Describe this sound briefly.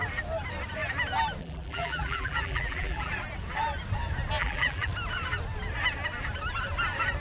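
A flock of greater white-fronted geese calling continually in flight.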